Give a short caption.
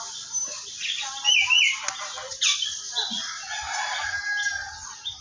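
Caged rose-ringed parakeets.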